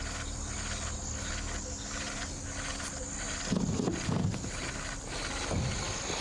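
Steady low hum of a small electric trolling motor, which cuts out about halfway. The hum comes with a faint even ticking, a few a second, and then a few low knocks.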